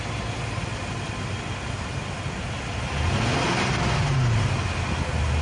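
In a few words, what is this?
SUV engine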